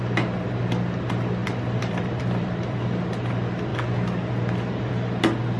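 Metal spatulas tapping and scraping on the steel freezing plate of a rolled ice cream machine as raspberry ice cream is spread flat: irregular light clicks, about one or two a second, with a sharper knock about five and a half seconds in. A steady low hum runs underneath.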